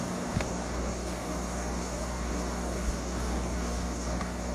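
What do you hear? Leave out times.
Steady hum and water noise of a running aquarium pump.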